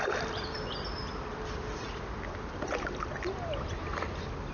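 Hooked fish splashing at the surface close to the bank as it is played on the rod: several short splashes over a steady outdoor background.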